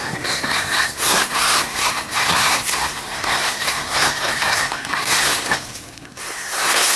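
Dry grass and fallen leaves rustling and crackling in irregular scratchy bursts as an RC rock crawler's tyres push through them, with a brief lull late on.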